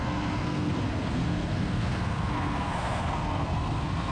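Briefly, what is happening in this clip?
An Airbus A380-841's four Rolls-Royce Trent 970 turbofans at takeoff thrust during its takeoff roll.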